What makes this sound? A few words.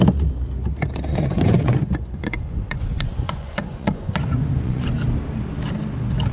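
conch shell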